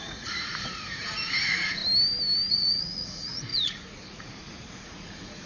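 Surgical suction in the mouth hissing, then giving a high, wavering whistle for about two seconds that breaks off just before the four-second mark.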